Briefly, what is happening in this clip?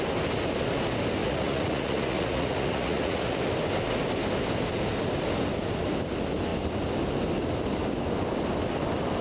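2004 Mini Cooper S driving at speed, heard from a bonnet-mounted camera: a steady, loud rush of wind and car noise with no distinct engine note.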